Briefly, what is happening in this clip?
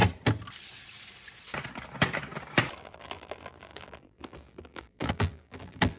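Produce being set into clear plastic fridge bins and the bins pushed onto fridge shelves, giving many separate plastic knocks and thunks, with spells of running tap water between them.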